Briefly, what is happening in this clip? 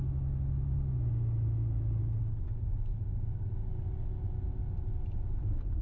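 Western Star dump truck's diesel engine droning inside the cab while driving.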